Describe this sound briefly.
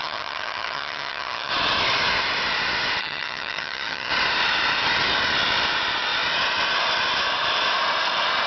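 Sandblaster nozzle blasting abrasive against a locomotive's steel cab side, stripping off the paint and numbers: a loud, steady hiss whose tone wavers slowly as the nozzle is swept over the panel.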